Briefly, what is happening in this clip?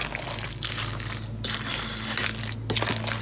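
A utensil stirring dressed chicken salad in a glass bowl: a soft, wet mixing sound.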